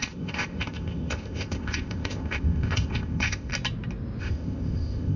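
Small metal parts clicking and clinking in quick, irregular taps as a screw and its washer are fitted and turned into a roof crossbar's bracket. There is a lull of about a second after three and a half seconds in.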